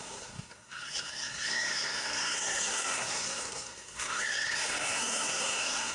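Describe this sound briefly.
Electric motor of a Kyosho Sandmaster RC buggy whining, rising and falling in pitch as the throttle is worked. Its tyres grind over gravel and concrete.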